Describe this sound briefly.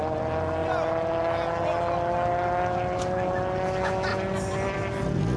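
Two cars launching side by side in a drag race.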